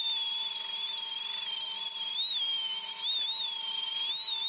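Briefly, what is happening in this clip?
High-speed handheld rotary tool with a small sanding drum, grinding and polishing a steel ball held in a vise. It makes a high-pitched whine that wobbles up and down in pitch as the bit is pressed on and eased off, with a few sharp ticks scattered through.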